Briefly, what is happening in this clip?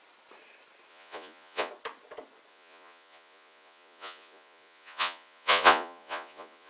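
Sharp clicks and knocks from a screwdriver and hands working the screws and panels of a platewriter's casing.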